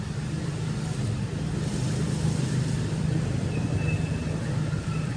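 Steady low rumble of outdoor background noise with a few faint, short high tones over it; it cuts off suddenly near the end.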